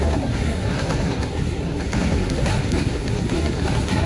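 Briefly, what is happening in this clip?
Cabin noise of a DC Circulator 2000-series transit bus under way: the engine running steadily with road noise.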